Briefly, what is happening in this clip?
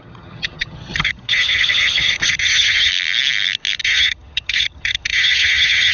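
Click-and-pawl fly reel ratcheting in stops and starts while a hooked steelhead is played on the fly rod, each stretch of clicking broken by short pauses.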